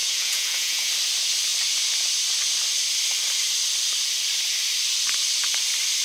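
A steady, high-pitched insect drone, typical of cicadas calling in the bush, with a few faint clicks about four and a half seconds in.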